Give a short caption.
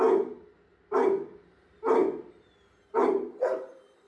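Dogs barking over and over, single barks and quick runs of several.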